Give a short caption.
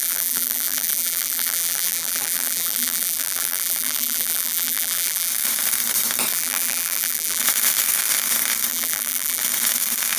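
Gasless flux-cored wire MIG welding: a steady, dense arc crackle and sizzle as a fillet bead is run.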